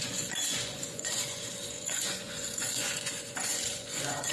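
Crispy dried baby shrimp rustling and crackling as they are tossed with plastic spoons in a ceramic bowl: faint, irregular strokes with light spoon clicks.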